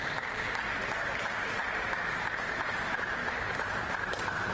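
Steady applause and clapping from spectators and teammates, greeting a won table tennis match.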